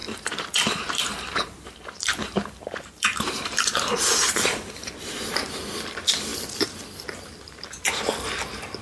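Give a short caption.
Close-up chewing and biting of sweet and sour pork and white rice.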